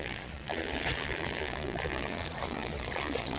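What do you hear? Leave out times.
Outdoor beach ambience.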